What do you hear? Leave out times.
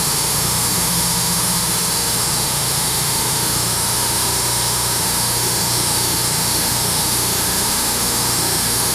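Wood-Mizer LT35HD bandsaw mill sawing a pine cant: its engine running steadily under load while the band blade cuts, with a constant high hiss from the cut.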